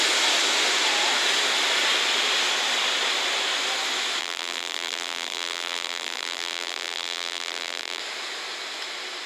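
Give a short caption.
Slow freight train of an EF65 electric locomotive towing the dead C57 steam locomotive passing close by, a steady rushing hiss of the moving train.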